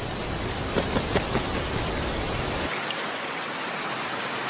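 Steady rain falling on rainforest leaves, an even hiss with a few louder drops about a second in. A little under three seconds in the low rumble falls away, leaving a lighter patter.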